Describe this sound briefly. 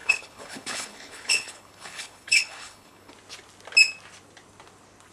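Caulking gun squeaking with each squeeze of the trigger as it pushes construction adhesive out of a cartridge.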